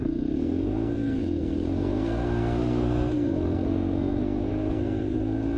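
Yamaha TTR230's single-cylinder four-stroke engine running as the bike is ridden, its pitch climbing about a second in, dipping, climbing again, then holding steady. The bike is still in its corked-up stock tune.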